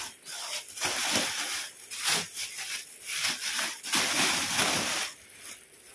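Grocery bags rustling and crinkling as vegetables are handled and packed away, in irregular stretches with short gaps, thinning out near the end.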